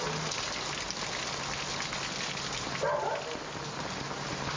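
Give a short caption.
Torrential rain pouring steadily onto the pavement and roofs of a narrow alley.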